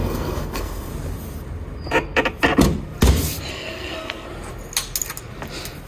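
Motorcycle seat being refitted and locked: keys jingling, light clicks, and two sharp knocks about three seconds in as the seat is pressed home.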